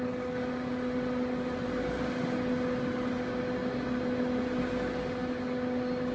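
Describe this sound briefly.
Long turntable pallet stretch wrapper running as it wraps a load: the turntable drive and film carriage give a steady mechanical hum with a constant droning tone.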